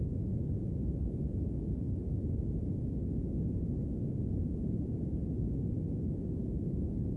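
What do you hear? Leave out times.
Steady "padded" white noise: artificial noise muffled so that the hiss is cut away and only a deep, even rush remains, unchanging throughout.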